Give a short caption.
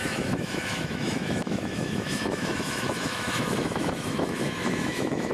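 Glow-engine RC helicopter flying, its engine and rotor whine rising and falling in pitch as it manoeuvres, with strong wind buffeting the microphone.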